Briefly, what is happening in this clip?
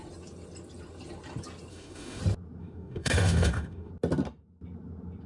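Chef's knife cutting broccoli florets on a wooden cutting board.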